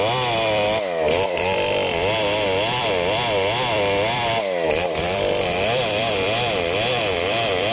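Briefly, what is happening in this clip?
A STIHL 070 chainsaw's big two-stroke engine running at full throttle while ripping lengthwise along a coconut palm trunk. Its note wavers up and down as the chain loads in the cut.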